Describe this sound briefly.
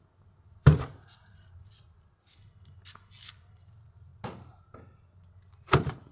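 Whole raw fish being set down one at a time in a plastic tub: dull thuds of fish landing on the plastic.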